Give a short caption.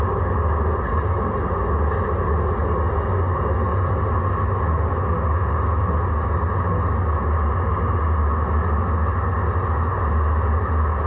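Stationary 1983 Siemens-Duewag U2 light-rail car giving off a steady, deep hum and drone from its running onboard equipment, with no change in pitch or level.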